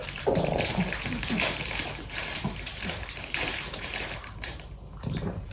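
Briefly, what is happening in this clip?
Pug eating food from a bowl.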